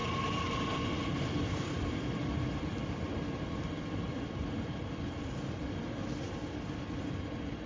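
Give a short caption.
A Bombardier Talent 2 electric multiple unit pulling away and receding.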